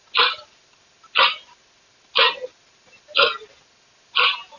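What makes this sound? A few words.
clock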